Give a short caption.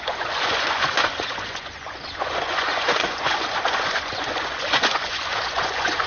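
Water sloshing and splashing around a person wading waist-deep while hauling in and bundling a gill net, with a few sharper splashes among the steady swishing.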